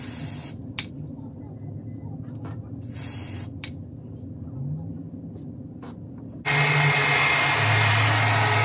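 Two short hisses of aerosol spray onto a wig cap, each followed by a small click. About two-thirds of the way in, a handheld hair dryer switches on and runs steadily, much louder, with a faint high whine, drying the sprayed cap.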